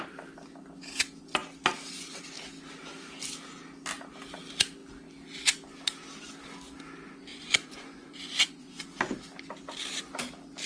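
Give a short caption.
Carving knife slicing thin cuts into a wooden carving: a series of short, crisp snicks at irregular intervals. A faint low steady hum runs underneath.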